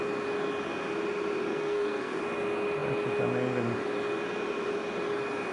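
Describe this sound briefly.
Workhorse upright vacuum cleaner running steadily as it is pushed back and forth over low-level loop commercial carpet, a constant motor note with a high whine over the rush of air, drawing fine dust out of the carpet.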